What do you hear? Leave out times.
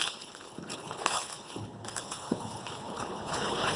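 Paper wrapping and packing tape being torn and crumpled by hand, a run of irregular crackles and rustles.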